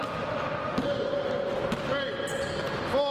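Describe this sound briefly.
Basketball bouncing and being dribbled on a hardwood gym floor, with sneakers squeaking as players run and cut, through a busy stretch of play.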